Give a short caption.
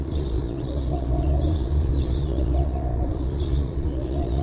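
Small birds chirping.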